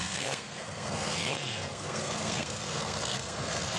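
Supercharged engines of displacement-class race boats running at full speed as they pass, a loud drone whose pitch sweeps up and down.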